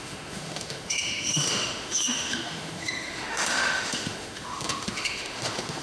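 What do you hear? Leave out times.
Badminton rally.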